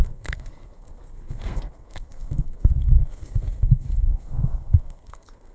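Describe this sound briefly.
Boston Terrier puppy chewing and gnawing on a microphone in its shock mount, heard right at the mic: irregular low thumps and rumble from the handling, with many sharp clicks.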